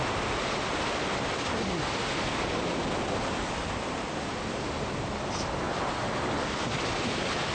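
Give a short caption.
Small ocean waves breaking on a sandy beach and washing up over the sand as foamy swash, the sound swelling and ebbing as each wave comes in and drains back.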